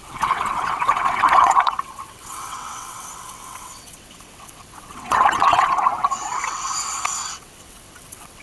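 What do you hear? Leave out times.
Scuba diver breathing on a regulator underwater.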